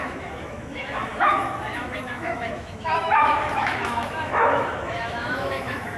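A dog barking: three sharp barks spaced a second or two apart, over a background murmur of voices.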